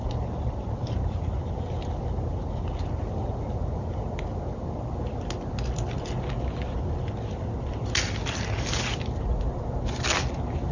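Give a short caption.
Hand pruning of a sweet lemon bush: scattered faint clicks of shears snipping twigs.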